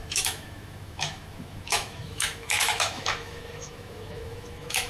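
Computer keyboard typing: scattered keystrokes, single and in short quick runs, at irregular intervals as a document is edited.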